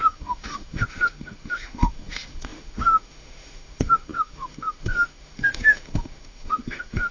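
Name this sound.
whistling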